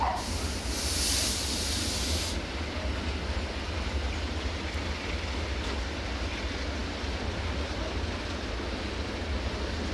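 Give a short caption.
Freight train of tank wagons rolling past on the rails with a steady rumble.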